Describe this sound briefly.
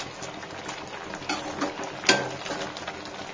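A perforated metal spoon knocking and scraping against a non-stick kadai, with about a dozen irregular clinks, while it turns water spinach blanching in boiling salted water.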